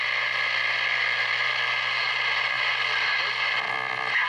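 Zenith 6S527 tube radio's speaker putting out a steady hum and buzzing hiss. The hum does not change with the volume control, and the restorer suspects a wire routed too close to the AC power.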